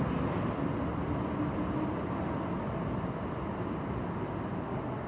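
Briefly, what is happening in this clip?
MTR Kwun Tong line train running through a tunnel, heard from inside the train.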